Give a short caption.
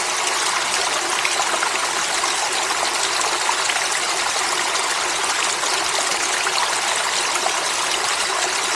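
Small waterfall running steadily over rock ledges among snow and ice, an even splashing and trickling hiss of falling water that does not change.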